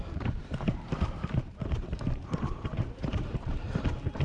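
Steady running footsteps of a runner on stone paving, one footfall after another.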